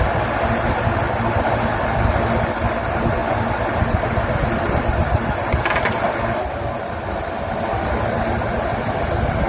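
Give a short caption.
Scania truck's diesel engine running steadily, powering the hydraulics of its truck-mounted knuckle-boom crane as the boom unfolds.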